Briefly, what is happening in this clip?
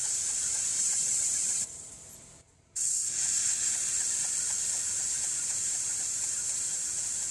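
Steady high hiss of a 50 W fiber laser marking aluminium.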